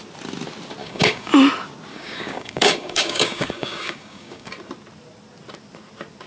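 Hands handling a plastic radio-controlled model speedboat: a few sharp clicks and knocks, the loudest about a second in and again around two and a half seconds in, over faint rustling.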